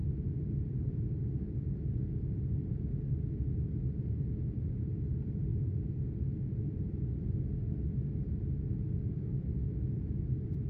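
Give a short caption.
Steady low rumble of engine and airflow noise inside the cabin of a Boeing 787 Dreamliner airliner during its descent.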